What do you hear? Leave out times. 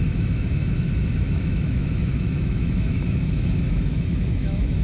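Steady cabin noise of a jet airliner on descent, heard from inside the cabin.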